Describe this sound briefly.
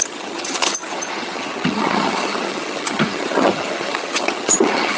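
Metal buckles and clips on a horse's mesh rug clinking, with the fabric rustling as its straps are handled.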